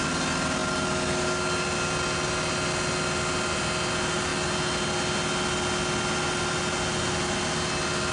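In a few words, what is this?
deicer truck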